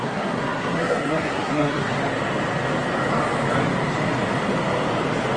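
Steady exhibition-hall background noise, with an OO gauge model train running on a layout.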